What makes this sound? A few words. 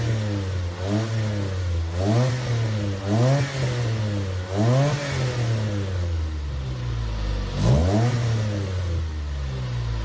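car exhaust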